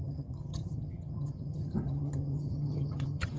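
A person eating a freshly peeled longan: quiet, wet chewing close to the microphone, with a few sharp little clicks.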